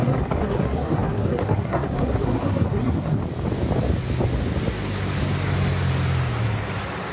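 Honda BF100 four-stroke outboard running at speed, under heavy wind noise on the microphone and the rush of the wake. About six and a half seconds in, the engine's low note drops away and the sound fades as the boat slows.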